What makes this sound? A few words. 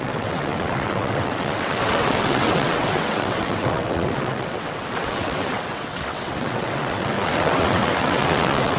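surf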